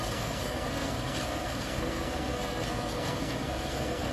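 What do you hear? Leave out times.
Claas self-propelled forage harvester running at work, chopping maize and blowing it into a trailer: a steady mechanical drone with a constant whine, mixed with a compact tractor's engine.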